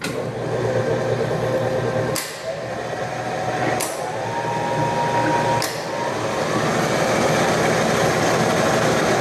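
Allen variable-speed industrial drill press running, with three sharp clicks a couple of seconds apart. Then the twist drill bites into a metal bar held in a vise, and the cutting noise grows steadily louder over the last few seconds.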